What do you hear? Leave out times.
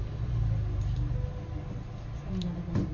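A stainless-steel laparoscopic port closure needle being handled.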